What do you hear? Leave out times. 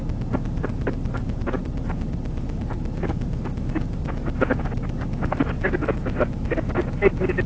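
Steady low hum of a stopped patrol car's engine idling, heard from its dash camera.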